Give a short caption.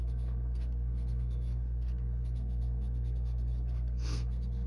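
Arteza coloured pencil scratching on paper in short, repeated shading strokes, over a steady low hum.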